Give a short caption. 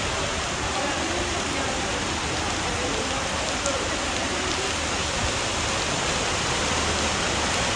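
Steady rush of floodwater pouring through a flooded street.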